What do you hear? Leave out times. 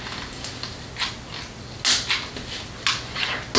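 Handling noises on a craft table.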